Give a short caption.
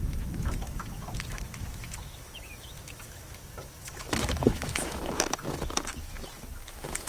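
Wind and water noise around a small fishing boat.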